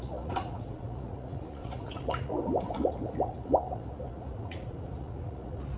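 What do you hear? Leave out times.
Thick mixed-berry sorbet base pouring from a plastic container into an ice cream machine, making bubbly, cute-sounding blooping drips.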